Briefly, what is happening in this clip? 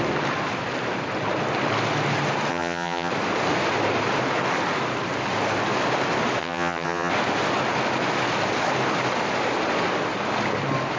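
Waves surging and breaking in a rough inlet, with wind on the microphone.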